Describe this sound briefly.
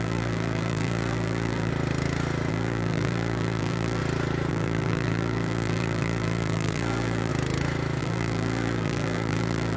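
Loncin 196 cc single-cylinder four-stroke engine on a motor tiller, running steadily at one even pitch while its rotary tines dig through soil.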